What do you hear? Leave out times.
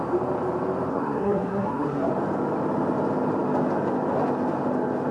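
Track loader's diesel engine running, heard from the operator's seat.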